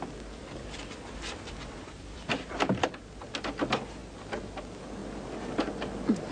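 Irregular knocks and clicks, several close together about two and a half seconds in and a few more later, over a steady low hum.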